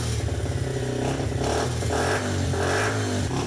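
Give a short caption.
Yamaha TT-R50 dirt bike's small four-stroke single-cylinder engine, fitted with an FMF PowerCore 4 exhaust, idling steadily.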